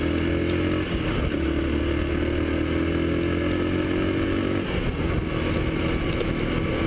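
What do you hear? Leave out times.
Yamaha XTZ-125's single-cylinder four-stroke engine running under way.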